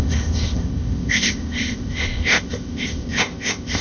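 Sharpie permanent marker writing on a sheet of paper: a quick run of short, faint strokes.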